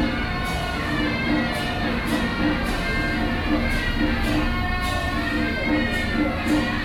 Lingjiao Rd., Su'ao Township - Funeral
Funeral, Hot weather, Traffic Sound, Birdsong sound, Small village
28 July, ~18:00